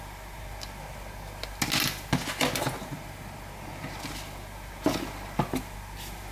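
Handling noises of unboxing on a hard tabletop: a cluster of clicks and rustles about two to three seconds in as a coiled USB cable and the box's packaging are set down, then a few lighter taps and knocks near the end.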